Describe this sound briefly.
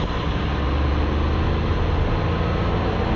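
Hino semi-truck's diesel engine running under way with road noise, heard inside the cab.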